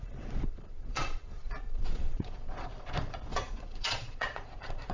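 Irregular sharp plastic clicks and knocks from power-supply cable connectors being unplugged and the wires handled inside a computer case, loudest about two seconds in.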